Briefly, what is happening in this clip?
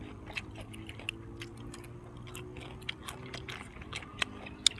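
Close-up chewing of fried dried squid: a steady run of small crunchy, sticky clicks as a man bites and chews the tough pieces.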